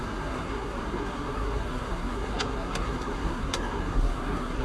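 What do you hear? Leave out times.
Steady low rumble of a car's engine and tyres heard from inside the cabin as it creeps along at walking pace, with a few faint, scattered clicks.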